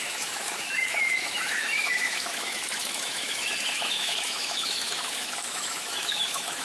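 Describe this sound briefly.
Steady running water.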